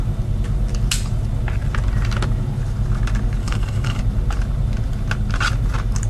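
Scattered small clicks and light clatter of felt-tip markers being capped and handled, with one sharp click about half a second in, over a steady low hum.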